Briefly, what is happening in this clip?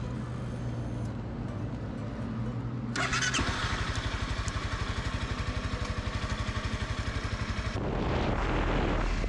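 Honda CBR300R's single-cylinder engine running at idle with the bike stopped, faltering.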